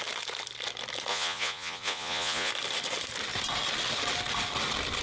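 Crinkling and rustling of a crumpled white wrapper-like item handled close to the microphone, a continuous crackle of many small sharp ticks.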